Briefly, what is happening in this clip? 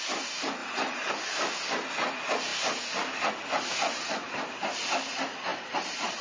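Steam locomotive No. 461, a 2-6-0, pulling away: a loud steady hiss of steam from the cylinders.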